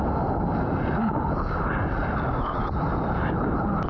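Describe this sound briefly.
Wind buffeting a GoPro Hero9's microphone over rushing water while a surfboard rides a breaking wave.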